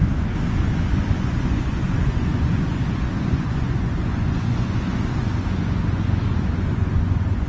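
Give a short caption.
Ocean surf breaking and washing up the beach as a steady, unbroken noise, with a low wind rumble on the microphone underneath.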